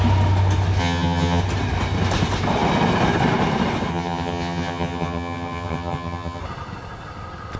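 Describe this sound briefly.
A train passing on the railway line.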